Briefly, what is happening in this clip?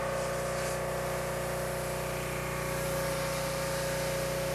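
Pressure washer running steadily, its motor humming under the hiss of the high-pressure spray as the wand blasts grime off a transmission.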